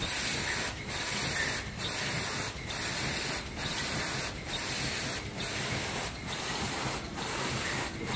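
High-speed KN95 mask production machine running: a steady hiss broken by a brief dip a little more than once a second, in a regular cycle.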